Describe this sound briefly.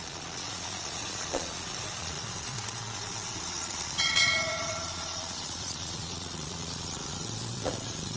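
Diesel engines of a Kubota DC-60 rice combine harvester and a farm tractor running steadily as the machines drive off. Late on come two sharp knocks and one brief high-pitched tone.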